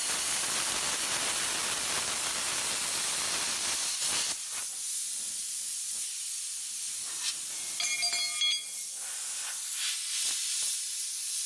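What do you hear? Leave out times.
Handheld plasma cutter cutting through sheet metal.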